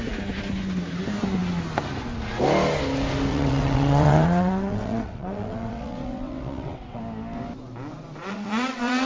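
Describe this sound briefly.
Rally car engines revving hard through a tight chicane. One car accelerates away, its pitch climbing and dropping back with each of several upshifts as it fades.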